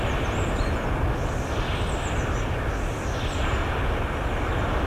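Forest ambience: a steady, wind-like rushing noise, with faint high chirps that sound like distant birds now and then.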